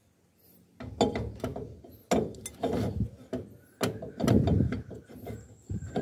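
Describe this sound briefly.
Suzuki Multicab rear brake drum being pushed over the brake shoes and worked back and forth on the hub by hand.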